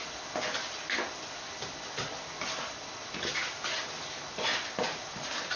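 Hands and a plastic dough scraper working and folding bread dough on a silicone baking mat: soft scrapes, pats and light taps at irregular intervals, the sharpest about a second in and again about four and a half seconds in.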